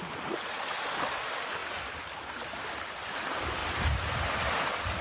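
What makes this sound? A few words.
waves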